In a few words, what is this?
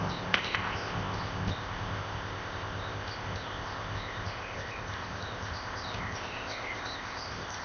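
birds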